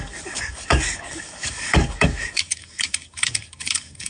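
Four heavy thuds about a second apart, from stones being set and struck at the wheel of an SUV stuck in mud, then, from about halfway, a run of quick light metallic clicks from a hand tool being worked at the wheel.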